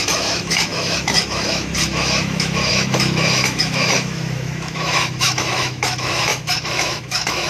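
Round file rasping against the cutters of a chainsaw chain during sharpening, short scraping strokes about twice a second.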